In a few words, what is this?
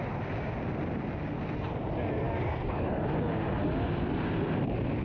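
motorcycle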